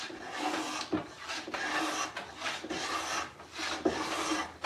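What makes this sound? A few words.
hand plane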